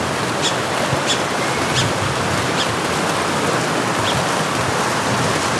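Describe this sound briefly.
Steady rushing of water, an even unbroken wash, with a few faint short high chirps and ticks scattered over it.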